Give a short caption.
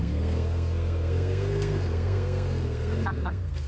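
Side-by-side off-road engine revved up and down in repeated bursts while the machine climbs rock ledges.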